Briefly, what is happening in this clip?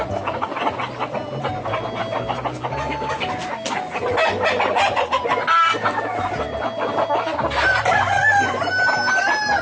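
A flock of Cheonggye green-egg-laying chickens clucking.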